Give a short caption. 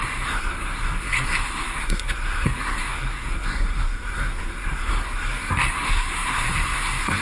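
Mountain bike descending a dirt trail, heard from a camera on the rider: a steady rush of wind and tyre noise with constant rattling and knocks from the bike over bumps, and several sharp thumps from harder hits.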